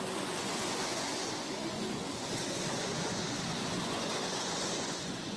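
Black Sea surf: small waves breaking and washing in a steady, continuous hiss that swells a little every couple of seconds.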